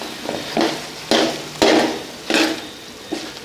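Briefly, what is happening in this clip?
Metal spatula scraping and clattering against a metal wok as frog pieces are stir-fried, with oil sizzling underneath.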